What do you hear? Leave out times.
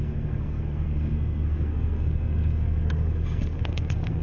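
Truck's diesel engine and road noise heard from inside the cab: a steady low drone whose pitch shifts a few times.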